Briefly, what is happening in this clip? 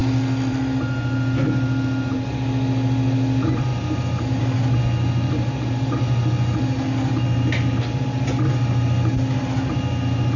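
Wanhao Duplicator 4 dual-extruder 3D printer printing a 20 mm calibration cube: its stepper motors whine in shifting tones that start and stop as the print head moves, over a steady hum.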